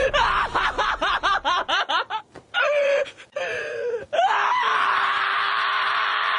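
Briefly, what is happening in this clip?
Shiba Inu screaming in protest at being restrained and handled for a vet exam: a fast run of wavering yelps, two shorter cries.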